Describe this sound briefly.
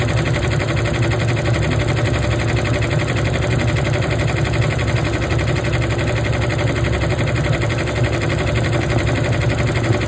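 Multi-needle embroidery machine stitching at speed: a steady, rapid needle clatter over the hum of its drive.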